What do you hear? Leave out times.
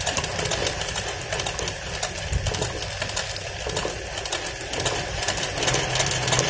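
Sewing machine running steadily for hand-guided free-motion embroidery, the needle stitching rapidly through the hooped cloth.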